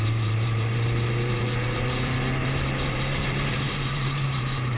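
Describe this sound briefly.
Subaru Impreza WRX STI's turbocharged flat-four engine heard from inside the cabin on track.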